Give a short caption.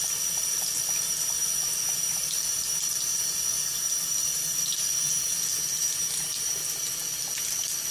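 Kitchen faucet running in a thin steady stream, the water splashing down with scattered small ticks and spatters as it breaks on the cat drinking from it.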